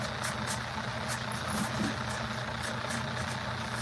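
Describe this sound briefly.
Steady low hum of room tone with faint ticks, and a few soft knocks.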